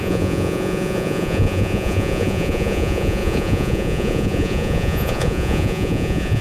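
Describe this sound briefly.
Kawasaki Z900RS inline-four on its stock exhaust, under way.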